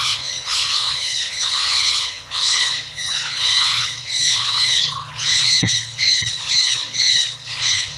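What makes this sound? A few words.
parrot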